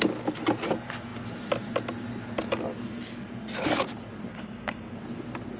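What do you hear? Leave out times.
Cardboard product box being handled and turned over: scattered light taps and clicks, with a few louder scraping rustles, over a steady low hum.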